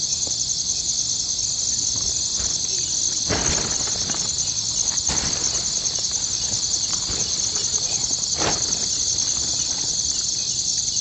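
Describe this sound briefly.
Steady high-pitched chorus of insects trilling, with a few faint knocks scattered through it.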